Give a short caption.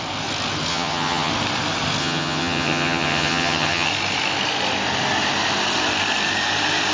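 Several ATV engines running hard as the quads race through a mud pit.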